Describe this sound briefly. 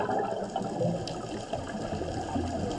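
Scuba diver breathing through a regulator underwater.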